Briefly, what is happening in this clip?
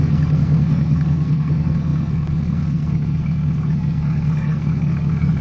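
2017 Camaro SS's 6.2-litre V8 running through a freshly installed MBRP Race cat-back exhaust.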